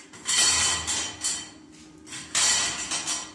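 Lengths of light steel channel clanking and clattering as they are set down and dropped onto a concrete floor against other steel pieces, in two loud bursts of several metal hits about two seconds apart.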